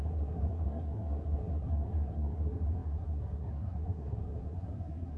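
Diesel locomotive engine running with a low, steady rumble as the train rolls slowly past, easing slightly as the locomotive moves away.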